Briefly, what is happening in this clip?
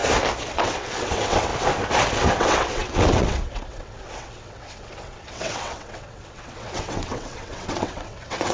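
Plastic-backed disposable floor pads (puppy training pads) rustling and crinkling as they are picked up, shaken out and laid down, in irregular bursts with a few dull thumps.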